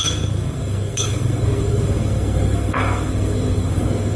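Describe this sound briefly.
Kitchen crockery and cookware being handled.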